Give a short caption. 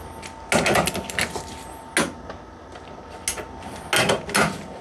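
Sharp metallic clicks, some single and some in quick runs: a ratcheting torque wrench with a 13/16-inch socket tightening the bolts that join the two halves of a C3 Corvette's lip-seal front brake caliper to 130 foot-pounds.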